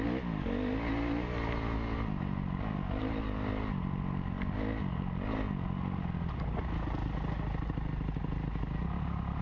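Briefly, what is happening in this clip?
Honda CRF250R's 250cc single-cylinder four-stroke engine revving hard as the dirt bike accelerates and shifts up.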